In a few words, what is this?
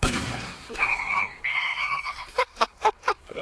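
firecracker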